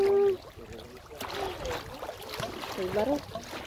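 Small waves slapping and lapping against shoreline granite rocks, with gusty wind on the microphone. It opens with the end of a child's long, high call, and a short voice sound comes near the end.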